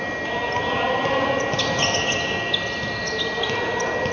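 Basketball game on an indoor court: sneakers squeaking in short chirps several times from about two seconds in, and a basketball bouncing, one sharp bounce near the middle. A steady high-pitched tone runs underneath.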